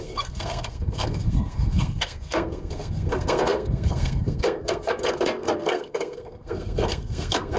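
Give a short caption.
Rusty exhaust bracket nut being worked off its threaded stud by hand: a run of gritty scraping and rubbing of metal and rust.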